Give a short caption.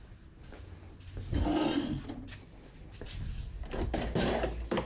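Equipment being handled and moved by hand, with scattered knocks and clatter.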